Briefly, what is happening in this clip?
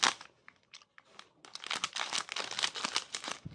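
Clear plastic food wrapper crinkling and tearing as it is pulled open by hand, in two long stretches of loud rustling.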